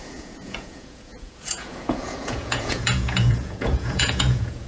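A wrench tightening the compound slide's clamping screws on a toolroom lathe: a few light metallic clicks, with a low rumble and more clicks from about halfway through.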